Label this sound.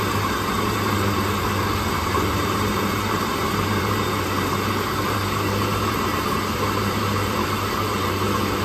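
washing machine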